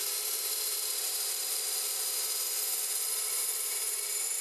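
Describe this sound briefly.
Belt grinder running with its abrasive belt grinding a 1084 high-carbon steel dagger blank to profile. There is a steady grinding hiss over a few steady motor tones.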